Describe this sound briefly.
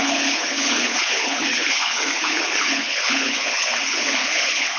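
Western toilet flushing: water from the plastic cistern rushing and swirling into the ceramic bowl.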